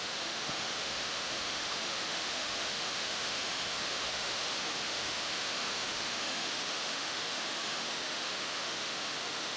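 Steady rustling hiss of wind through birch foliage, with two faint clicks, about three and a half seconds in and near the end.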